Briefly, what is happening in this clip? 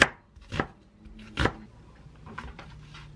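Kitchen knife cutting on a wooden cutting board, with irregular sharp knocks of the blade against the wood, first through a head of cabbage and later through raw chicken breast. In between, cabbage leaves are handled in a plastic bowl of water.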